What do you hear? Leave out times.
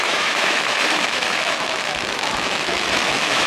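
Fireworks crackling.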